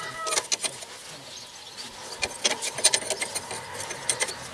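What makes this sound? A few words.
hand tools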